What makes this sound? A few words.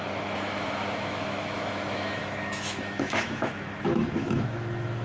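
hot air gun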